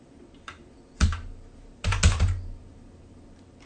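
Computer keyboard keystrokes: a few separate key presses, with a quick run of three or four about two seconds in.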